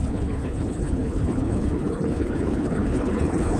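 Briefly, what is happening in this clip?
Road traffic on a multi-lane road: a steady rush of car tyres and engines, swelling each time vehicles pass close by, several times over.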